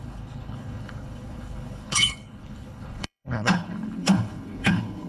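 Hammer blows on a steel excavator bucket tooth being fitted onto its adapter: four sharp, ringing metal strikes about 0.6 s apart in the second half. A single ringing metallic clink comes about two seconds in.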